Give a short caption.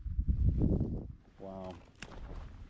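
A hiker walking through dry brush, with loud low rumbling thumps on the microphone of his camera.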